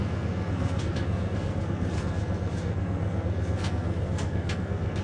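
Steady low diesel engine hum heard from inside a Class 222 Meridian carriage standing at the platform, with a few light clicks.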